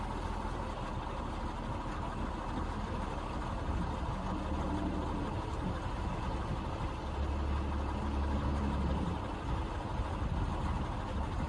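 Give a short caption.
Diesel engine of a 1974 Caterpillar 14G motor grader idling steadily.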